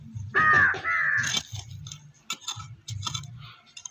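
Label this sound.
crow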